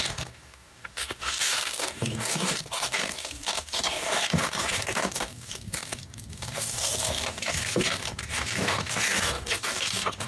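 Rubber-gloved hands rubbing and pressing a self-adhesive patch onto a cast iron drain pipe: an irregular run of close-up crinkling and scuffing noises.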